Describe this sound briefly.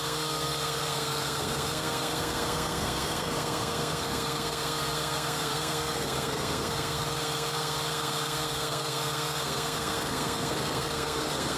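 Syma X8C quadcopter's four brushed motors and propellers whining steadily in flight, picked up by the camera riding on the drone, the pitch shifting slightly now and then as it manoeuvres.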